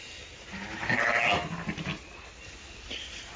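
A sheep bleats once, loudly, about half a second in, the call lasting under a second.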